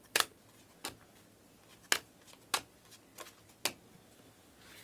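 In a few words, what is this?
trading cards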